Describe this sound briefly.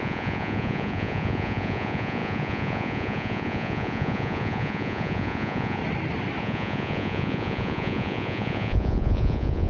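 Continuous loud rushing roar of a landslide, rock and earth pouring down a slope onto a mountain road during an earthquake.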